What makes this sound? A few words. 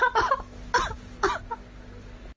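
human voice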